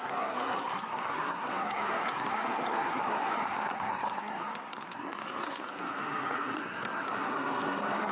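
Steady street traffic noise from passing cars, rising and falling slowly, with the light jangle of a dog's metal chain collar as the dog walks on the leash.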